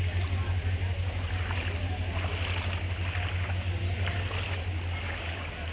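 Floodwater lapping and swishing under a steady low rumble.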